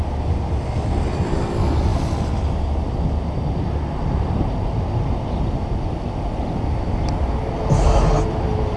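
Car driving along a road at speed: steady engine and road noise with a heavy low rumble, getting louder briefly near the end.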